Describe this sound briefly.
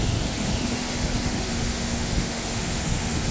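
Waterfall and river water rushing over rocks: a steady, even rush of noise.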